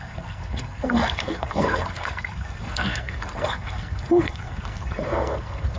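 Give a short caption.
Shallow stream water sloshing and splashing in irregular strokes as hands work among submerged rocks, over the steady trickle of the running stream.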